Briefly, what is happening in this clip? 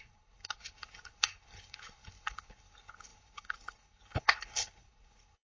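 Plastic case and circuit board of an Auditech pocket hearing aid being handled and fitted back together: scattered small clicks, taps and scrapes of plastic.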